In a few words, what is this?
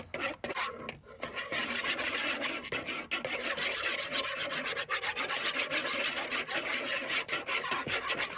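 spoon stirring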